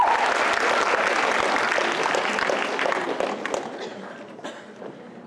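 Audience applauding and cheering in an auditorium at the end of a dance number, loud at first and dying away over the last couple of seconds.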